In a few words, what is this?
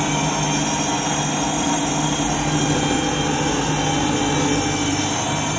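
washing machine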